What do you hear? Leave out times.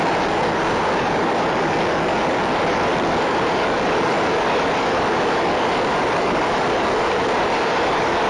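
Steady rush of airflow mixed with the drone of the electric motors and propellers of a Parkzone Mosquito RC model plane in flight, picked up by its onboard cockpit camera. The noise holds at one level throughout.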